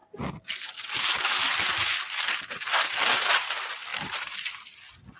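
Parchment paper being pulled off its roll and crumpled over a metal cookie sheet: a dense crackling rustle that starts about half a second in and fades out near the end.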